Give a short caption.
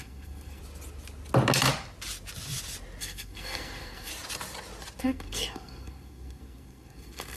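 Paper and card being handled on a cutting mat.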